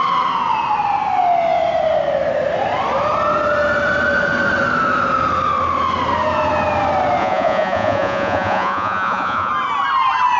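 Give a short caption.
Fire apparatus siren on a wail, sweeping quickly up.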